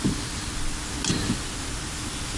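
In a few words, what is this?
scanner buttons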